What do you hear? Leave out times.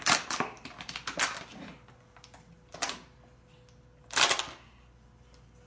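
An empty plastic water bottle being squeezed and crinkled in short crackling bursts, six or so clusters spread through.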